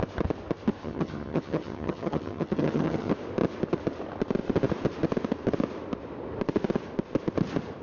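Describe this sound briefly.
Fireworks display.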